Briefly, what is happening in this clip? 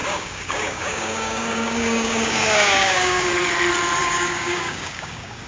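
Radio-controlled Pro Boat Impulse 26's brushless electric motor whining as the boat runs across a pool, its pitch rising and falling with the throttle.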